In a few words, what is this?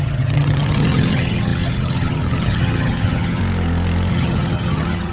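vehicle engine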